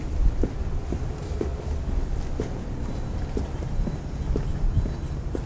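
Footsteps on a wet asphalt driveway, about two steps a second, over a steady low rumble.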